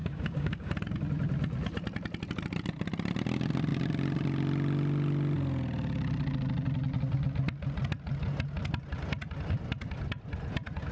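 Twin-cylinder engine of a 1983 Yardman MTD garden tractor running through two open upright chrome exhaust stacks. It is revved up for a couple of seconds around the middle, then dropped back quickly to an uneven, lumpy idle that sounds like it's gonna die.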